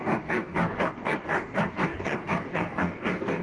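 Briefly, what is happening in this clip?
LMS NCC W-Class 2-6-0 steam locomotive working a heavy goods train.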